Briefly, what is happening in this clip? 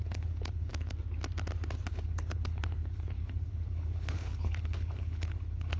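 Steady low rumble of a car heard from inside the cabin, with many short wet clicks of someone chewing a sandwich close to the microphone.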